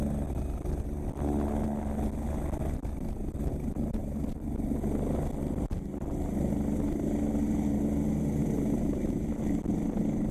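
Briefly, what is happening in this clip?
Helicopter rotor and engine running steadily at high power as it lifts off and climbs with a water bucket hanging beneath it on a long line.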